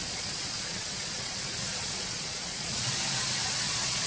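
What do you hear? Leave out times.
Steady outdoor background noise.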